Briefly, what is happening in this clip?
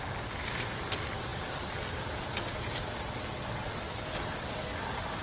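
Two G-scale model diesel locomotives running past on brass track: a steady drone from their motors and gearing, with sharp clicks of the wheels crossing rail joints.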